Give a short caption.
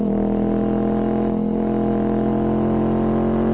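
Honda VFR800 Interceptor's V4 engine through a Two Brothers Racing exhaust, heard from the rear of the bike, running on steady throttle with its pitch gently rising and falling.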